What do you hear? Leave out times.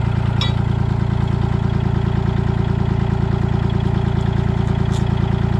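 Kubota L2501 compact tractor's three-cylinder diesel engine idling steadily, with a few sharp clicks and one knock over it.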